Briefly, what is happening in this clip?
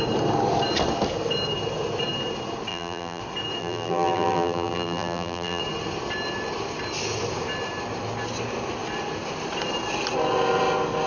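Dauphin-type helicopter passing close overhead.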